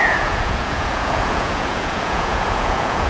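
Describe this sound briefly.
Ocean surf breaking on a sandy beach, a steady wash of waves, with wind rumbling on the microphone.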